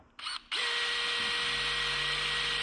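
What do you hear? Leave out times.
Mac Tools cordless drill boring an 8.5 mm hole through a metal bracket held in a vise. After a few short clicks.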